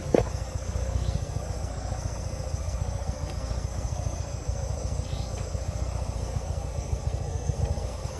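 Steady night-time chorus of insects in rural forest, with a low, even rumble underneath and a faint chirp now and then.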